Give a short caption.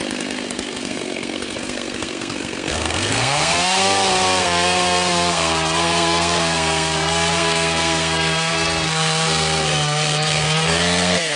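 FarmerTec G388 (Stihl MS380 clone) 72 cc two-stroke chainsaw idling.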